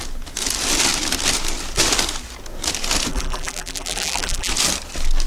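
White packing tissue paper rustling and crinkling in irregular bursts as it is handled and pulled back inside a cardboard box.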